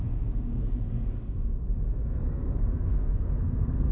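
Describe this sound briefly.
Strong wind buffeting the microphone.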